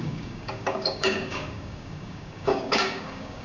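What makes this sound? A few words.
lift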